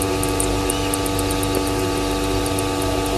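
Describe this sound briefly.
Steady electrical hum made of several fixed tones, under faint night-time background noise.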